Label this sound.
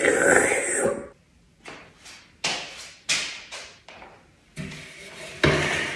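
handling noise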